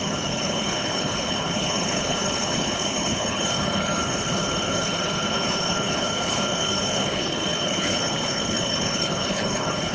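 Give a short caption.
A 200 kWe biomass fluidized bed gasifier running: a steady rushing noise from its air blower and the syngas flare burning at the stack, with several constant high whining tones on top.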